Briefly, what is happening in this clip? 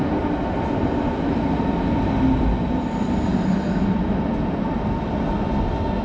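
Berlin S-Bahn electric train running into the platform, wheels and motors giving a steady rumble with a whine.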